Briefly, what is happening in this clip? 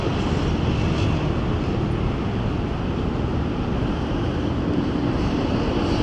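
A low engine drone over steady outdoor noise.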